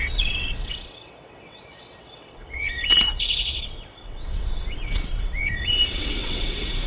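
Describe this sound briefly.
Several birds chirping and calling in short, repeated phrases.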